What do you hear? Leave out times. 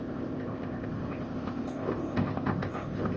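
Caterpillar 318BL hydraulic excavator's diesel engine running steadily as the machine tracks forward, with irregular metallic clanks from its steel tracks.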